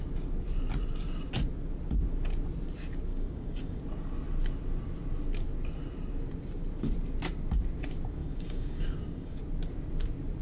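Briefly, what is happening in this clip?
Trading cards handled with gloved hands: scattered soft clicks and slides of card on card.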